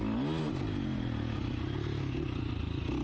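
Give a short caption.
2019 Husqvarna FC 350 motocross bike's single-cylinder four-stroke engine, heard from on board while being ridden hard, its pitch rising and falling again and again with throttle and gear changes.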